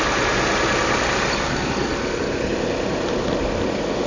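Car V6 engine idling steadily, just after a cold start.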